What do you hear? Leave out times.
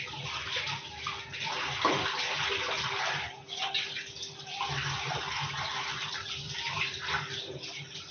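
Tap water running into a sink.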